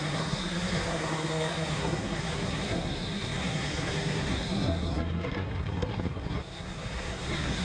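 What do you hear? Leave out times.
Electric motors and propellers of a multirotor drone whirring, heard from its onboard camera, with a steady high whine over lower tones that waver and shift in pitch as the throttle changes. Rough wind noise runs under it.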